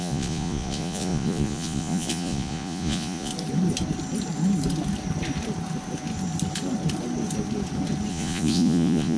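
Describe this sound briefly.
Wood campfire burning, its flames making a low flutter that swells and eases, with scattered small pops and crackles from the logs.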